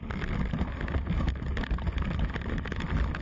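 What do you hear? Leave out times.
Steady wind buffeting on the camera microphone and tyre rumble from a knobby-tyred bike rolling fast over a leaf-covered dirt trail, a continuous loud rumble with rattle and no pauses.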